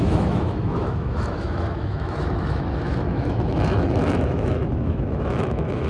Fighter Jet 5
Celebrations took place in İzmit yesterday (on 25 June) on the 101st anniversary of its liberation during our war of independence against occupying forces. I recorded this fighter jet during its flight with TW Recorder on my iPhone SE 2nd Generation and then extracted some sections where not much except the plane itself was heard.
aeroplane, aircraft, airplane, F-16, F16, fighter, fighter-jet, flight, fly, flyby, flying, jet, military, plane, warplane